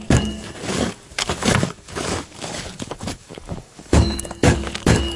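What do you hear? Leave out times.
Firewood being chopped.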